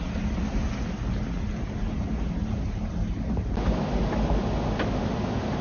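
Steady wind noise on the microphone, heaviest in the low end. A little under three and a half seconds in it turns brighter and hissier, and a few faint ticks follow.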